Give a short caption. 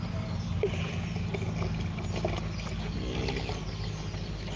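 Birds chirping over a steady low hum.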